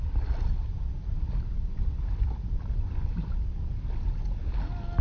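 Wind buffeting the microphone over the steady rush of water along the hull of a small sailboat under way.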